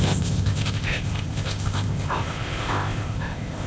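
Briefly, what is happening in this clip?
Dog panting.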